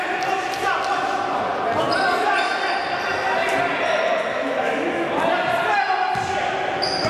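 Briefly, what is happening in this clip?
Live basketball play in a gym hall: the ball bouncing on the wooden court, sneakers squeaking in short high bursts, and players and spectators calling out. Everything echoes in the hall.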